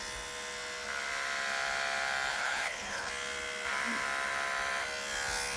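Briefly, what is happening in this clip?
Wahl Stable Pro electric hair clippers buzzing steadily as they shave a deer hide, cutting the hair deeper to reach a lighter shade.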